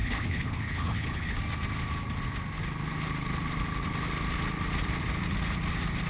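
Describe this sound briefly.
Cruiser motorcycle riding at road speed, heard from its handlebars: a steady engine note with a rushing of wind over it, the engine's pitch stepping up or down a few times.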